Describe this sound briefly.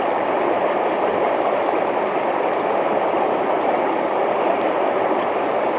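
A small woodland stream spilling over rocks in a short cascade into a pool, a steady rush of flowing water.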